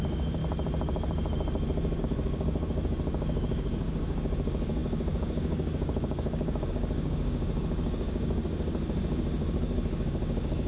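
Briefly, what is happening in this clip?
Helicopter in flight, heard from inside the cabin: a steady, unbroken drone of rotor and engine with a thin high whine over it.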